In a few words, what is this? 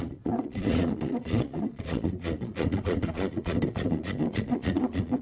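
hand plane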